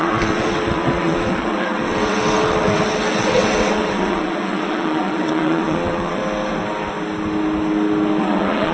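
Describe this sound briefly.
An engine running steadily, a hum of several steady tones over background noise.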